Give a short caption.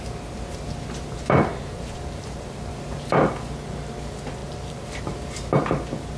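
Sharp knocks of meat being set down and shifted on a plastic cutting board: small ones early on.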